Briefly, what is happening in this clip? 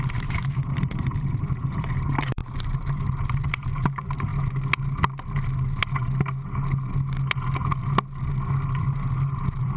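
Mountain bike rolling over a gravel trail: a steady low rumble of tyres and vibration, with scattered clicks and knocks as it goes over bumps.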